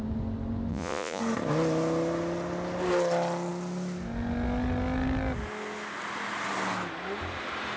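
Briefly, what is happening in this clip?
Audi RS3 8V's turbocharged five-cylinder engine through a REMUS stainless cat-back sport exhaust.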